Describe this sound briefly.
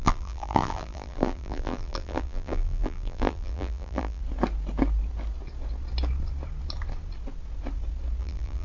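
Close-miked mouth sounds of eating a dense pressed chalk puck: crisp crunching bites and chewing with many small clicks.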